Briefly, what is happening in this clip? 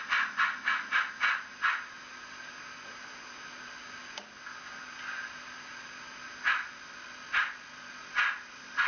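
Model narrow-gauge steam locomotive, a D&RGW No. 462 in H0n3, running with steady rhythmic steam chuffs and hiss.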